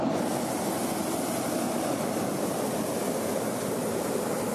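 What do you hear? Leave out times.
Hot-air balloon propane burner firing.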